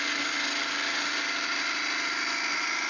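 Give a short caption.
Metal-cutting bandsaw machine running steadily, its motor and blade making a continuous whine with a lower hum underneath.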